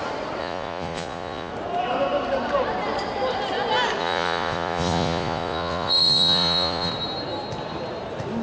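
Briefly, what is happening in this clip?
Indoor volleyball match sounds: the ball being struck and landing as short knocks.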